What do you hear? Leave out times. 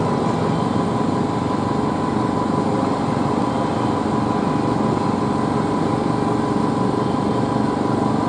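Diesel engine idling steadily: an even low hum with a steady high whine above it, unchanging throughout.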